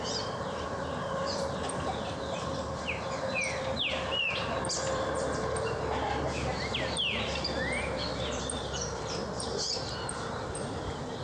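Small songbirds, saffron finches among them, chirping: many short sweeping calls, several close together, over a faint steady hum.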